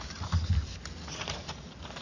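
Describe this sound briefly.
Small scattered clicks and a few low thumps close to a lectern microphone: handling noise at the lectern.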